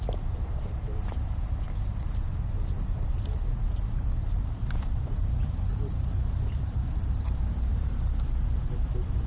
In this place were created community kitchen gardens.
Lisboa, Portugal, 3 December